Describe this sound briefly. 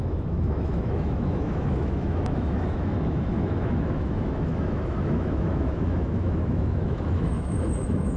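Steady city traffic noise and wind rush on the microphone of a camera on a moving bicycle, heaviest in the low rumble.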